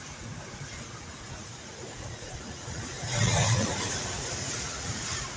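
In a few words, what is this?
rain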